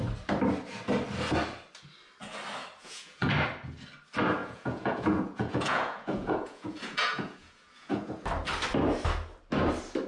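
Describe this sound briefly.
Irregular knocks, thumps and handling noises of wooden crown molding being held up and pressed into place at a ceiling corner.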